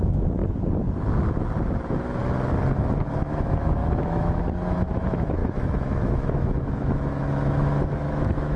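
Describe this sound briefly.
4.3-litre V6 with dual exhaust in a 1931 Ford Model A coupe, heard from inside the cabin while driving, with wind noise.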